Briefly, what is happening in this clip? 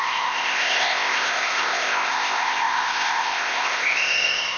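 Large studio audience giving a standing ovation: dense, steady applause, with long high cheers held over the clapping.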